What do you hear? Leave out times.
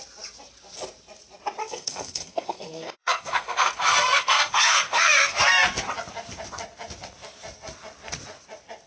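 Domestic chickens, a rooster and a hen, clucking and squawking.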